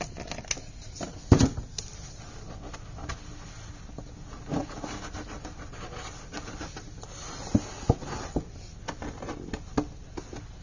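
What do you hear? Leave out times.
Handling noise of faux fur being worked by hand against a lampshade: soft rubbing and scratching, with scattered irregular light clicks.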